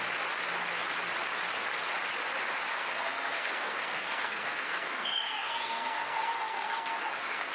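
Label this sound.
applause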